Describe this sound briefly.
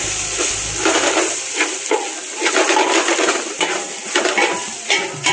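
Spatula stirring and scraping fried onions and spice powders in a metal pan.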